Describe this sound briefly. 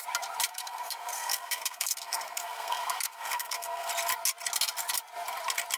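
Steel bar clamps being handled on a glued-up pallet-wood panel: repeated metallic clicks, clanks and rattles as the clamp jaws slide and the screws are turned.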